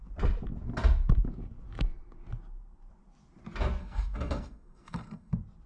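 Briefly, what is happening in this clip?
Plastic parts of a Henry vacuum's on/off switch being handled and snapped back together, giving irregular sharp clicks and dull knocks.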